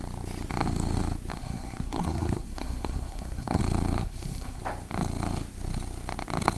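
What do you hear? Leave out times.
A kitten purring close to the microphone.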